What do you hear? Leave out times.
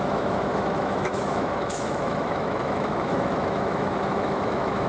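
Scania lorry's diesel engine running at low revs as the truck manoeuvres slowly, a steady drone.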